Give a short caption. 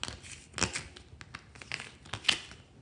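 Hands kneading clay and slime.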